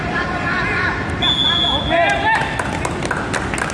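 Spectators' voices calling out at a sambo bout, with a single steady high whistle-like tone lasting about a second, then scattered hand claps in the second half.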